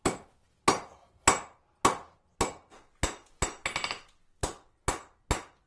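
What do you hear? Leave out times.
Blacksmith's hand hammer striking a hot steel bar on the anvil, forging the tapered end of a chest-handle bale.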